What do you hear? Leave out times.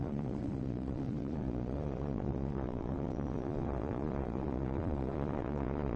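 Wind buffeting the microphone of a moving motorcycle: a steady, loud rumble and hiss that covers any engine sound.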